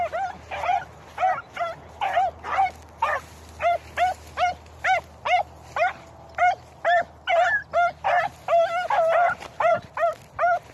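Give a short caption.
Rabbit hounds giving tongue while running a rabbit's track.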